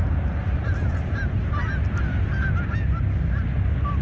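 A flock of geese honking, many short calls one after another, over a heavy rumble of wind on the microphone.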